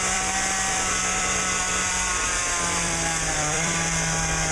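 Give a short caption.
Two-stroke chainsaw carving wood, running at high revs.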